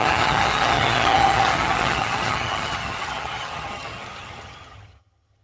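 Crowd applauding and cheering, with a few shouts or whistles over the clapping, fading away and ending about four and a half seconds in.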